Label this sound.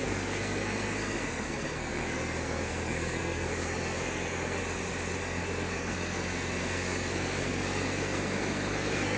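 motorcycle engine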